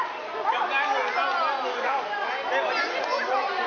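Overlapping chatter of several people, children's voices among them.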